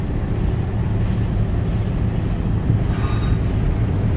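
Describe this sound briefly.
Diesel railcar running over a viaduct, with road traffic beneath.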